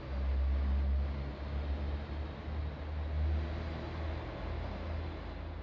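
Roll-forming machine for steel-framing profiles running: a steady low motor hum and rumble that eases off slightly toward the end.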